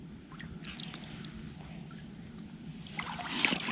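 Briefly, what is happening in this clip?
Creek water trickling and dripping around a person wading in it.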